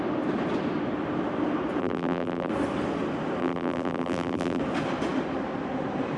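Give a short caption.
Moscow Metro 81-717/714 subway train pulling into an underground station platform: a loud steady rumble with wheels clicking over rail joints, easing off as the train slows to a stop.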